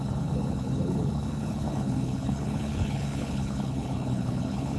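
A steady low mechanical hum made of several even low tones, like an engine running at idle, holding at one level throughout.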